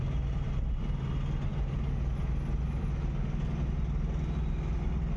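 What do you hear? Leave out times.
Mahindra Veero pickup's engine running steadily at cruising speed, heard from inside the cab along with road noise.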